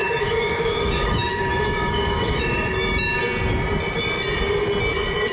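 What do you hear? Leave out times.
Many large cowbells on a herd of Brown Swiss cows clanging continuously as the cows walk.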